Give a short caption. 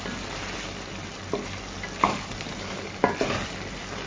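Wooden spatula stirring thick potato curry in a stainless steel pan, working ground spice powders through it, over a soft steady sizzle from the low flame.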